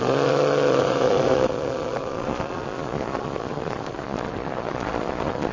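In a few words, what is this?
snowmobile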